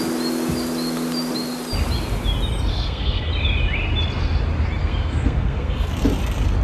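Outdoor ambience: small birds chirping over a steady low rumble that comes in about two seconds in, when a few held low tones stop.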